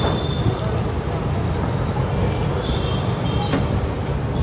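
Street traffic heard from a moving open rickshaw: a steady low road rumble with a few short high-pitched tones over it and a brief thump near the end.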